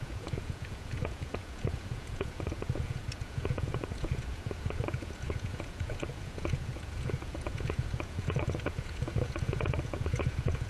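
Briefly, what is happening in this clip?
Footsteps crunching through wet fallen leaves, heard as irregular soft crackles over a low, uneven rumble of movement noise on the walking camera.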